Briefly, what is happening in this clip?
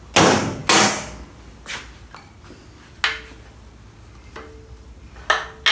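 Metal knocks and clinks of tools and parts on an engine case being assembled.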